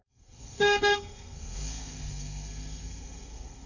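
A vehicle horn gives two short toots close together about a second in, followed by a steady low rumble of traffic.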